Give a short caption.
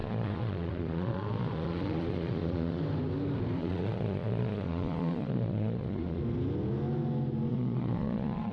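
Engines of several rear-wheel-drive demolition derby cars running and revving together. Their pitch repeatedly rises and falls as the cars accelerate and back off across the dirt arena.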